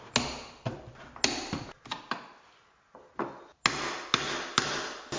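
A series of sharp hammer blows on metal, each ringing briefly: irregular at first, a short lull about two and a half seconds in, then a steady beat of about two blows a second.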